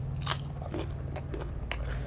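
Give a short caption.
A person chewing and biting crunchy raw green vegetables, with many irregular crisp crunches and mouth clicks.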